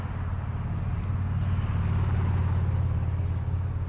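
Road vehicle running past, a low engine hum with tyre noise that builds to its loudest a little past the middle and then eases off.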